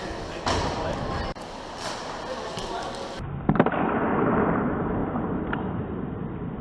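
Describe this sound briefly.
Roller hockey play heard from a helmet camera: inline skate wheels rolling on the rink floor, with frequent sharp clacks of sticks and puck and faint shouts from players.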